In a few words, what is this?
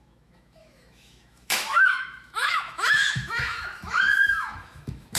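child voice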